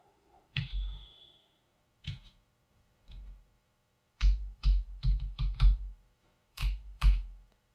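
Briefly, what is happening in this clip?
Computer keyboard keystrokes. First a few scattered single clicks.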